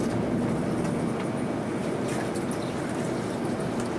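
Wash solution squirted from a plastic squeeze bottle into a strip of small plastic test wells: a faint liquid squirting over a steady background hiss, with a few light clicks.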